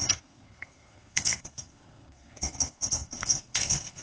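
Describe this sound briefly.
A cat scuffling on bedsheets as it bats and grabs at a rope teaser toy: a few short rustles.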